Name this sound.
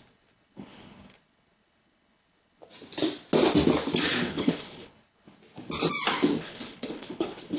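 dog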